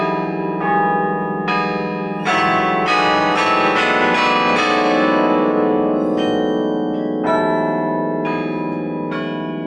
Le Quesnoy - Carillon
Maitre Carillonneur : Mr Charles Dairay